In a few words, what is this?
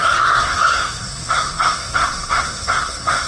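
crow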